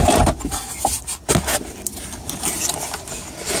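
Hands working plastic wiring-harness connectors loose from the back of a car's instrument cluster: irregular plastic clicks, knocks and rattles, several in the first second and a half, then fainter scattered ticks.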